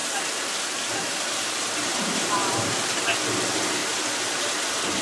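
Hidden overhead sprinklers spraying artificial rain onto a film set, a steady hiss of falling water.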